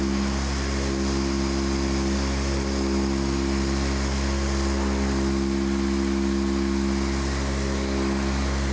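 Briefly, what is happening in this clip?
Random orbital sander running steadily with a whine and a hiss, sanding body filler off a car's door edge down to the steel.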